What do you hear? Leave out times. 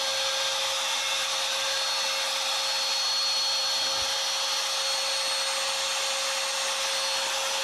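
Bosch Colt 1 hp palm router running steadily as the spindle of a CNC machine, its bit carving letters into a wooden board: a steady high whine over a hiss of cutting.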